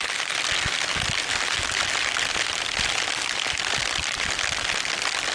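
Steady rain pattering, a dense patter of many small drops, with a few soft low thumps among them.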